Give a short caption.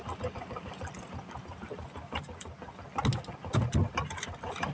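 Small fishing boat's engine running steadily.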